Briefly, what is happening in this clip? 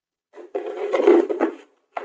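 Compact trim router running at high speed as it is pushed across a log slab to flatten it, a steady high whine that wavers slightly with the load.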